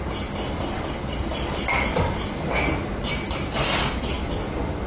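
A spoon stirring thick mug-cake batter in a ceramic mug, scraping and clinking against its sides in quick strokes, about three a second, with a couple of brief ringing clinks.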